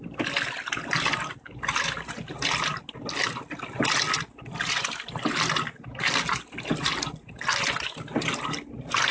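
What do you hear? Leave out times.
Electrolux LTM15 15 kg top-load washing machine agitating a double blanket at medium water level: water sloshing and splashing in quick, regular surges as the agitator swings back and forth.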